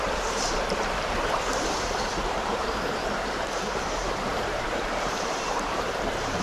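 Shallow river water running steadily over stones: a constant rush.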